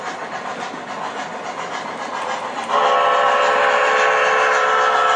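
Sound system of an MTH Premier O-gauge Jersey Central camelback 4-6-0 model steam locomotive: steam-running noise over the rails, then about three seconds in a loud multi-tone steam whistle comes on and is held steadily.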